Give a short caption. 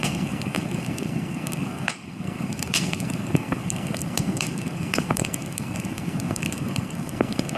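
Campfire crackling.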